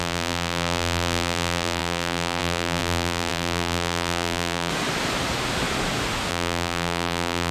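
Tall waterfall pouring down a rock face into a pool: a steady, even rush of falling water.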